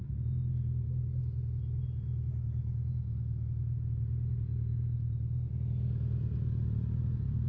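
Vehicle engine idling close by, a steady low rumble at constant pitch that cuts off abruptly about a second before the end.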